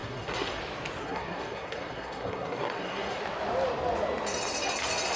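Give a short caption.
On-ice hockey sound in an arena.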